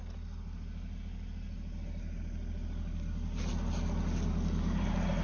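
Heavy-equipment engine idling low and steady, growing gradually louder.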